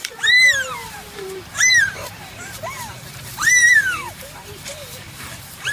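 A puppy whining in four high calls, each rising and falling in pitch and lasting under a second, the loudest about three and a half seconds in. A single sharp click comes just before the first whine.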